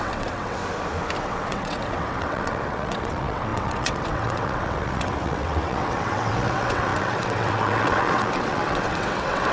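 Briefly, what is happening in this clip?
Light clicks and taps of plastic door-handle parts being handled and seated against a car's inner door panel.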